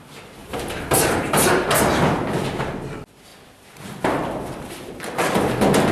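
Thuds and slaps of hand-to-hand sparring: strikes, stamping feet and bodies hitting the floor, with an echoing tail in the hall. They come in two dense spells, and the first breaks off suddenly about two and a half seconds in.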